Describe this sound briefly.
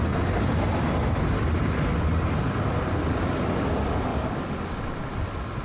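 A bus pulling away and driving off down a road.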